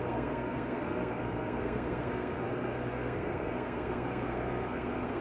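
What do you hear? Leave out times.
Meitetsu 6500 series electric train running.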